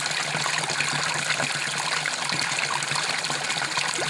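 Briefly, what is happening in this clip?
A stream of water falling into a pool, splashing steadily.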